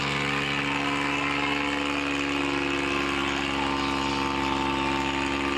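Tractor diesel engine running steadily at a constant pitch, loud and close.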